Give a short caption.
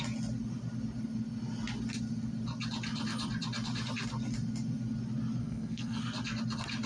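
A coin scratching the coating off a scratch-off lottery ticket.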